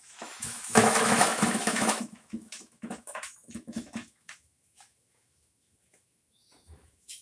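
Coarse bark and grit left in a wooden-framed wire-mesh soil sieve being tipped and knocked out into a plastic bucket: a loud rattling pour lasting about a second and a half, followed by a few scattered knocks.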